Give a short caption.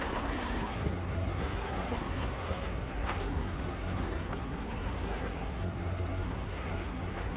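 Steady wind rumbling on the microphone over the wash of choppy sea water, with a few faint splashes.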